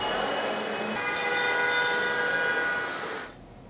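Background noise with a steady chord of several held tones joining in about a second in, all fading out to near silence shortly before the end.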